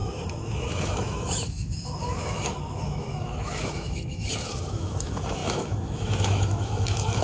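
Traxxas TRX-4 Bronco RC crawler creeping over rocks: its electric motor and gears run with a low hum and a faint whine, while the tyres scrabble and click on the stone, with a sharper knock near the end.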